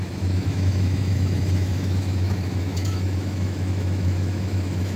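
Steady low hum with an even rushing hiss in a kitchen with gas burners lit. There is one faint click about three seconds in.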